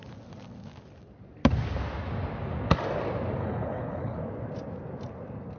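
Aerial firework shells bursting: two sharp bangs about a second and a half apart, the second a little under one and a half seconds in, each followed by a long rumbling echo that slowly fades, with a few faint crackles near the end.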